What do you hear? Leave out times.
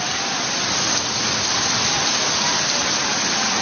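Heavy rain falling steadily on a tarpaulin-covered roof, an even rushing patter.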